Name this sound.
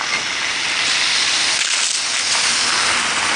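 footsteps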